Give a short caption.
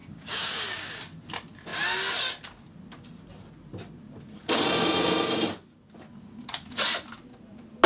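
Cordless drill running into the wooden gunwale and plywood hull.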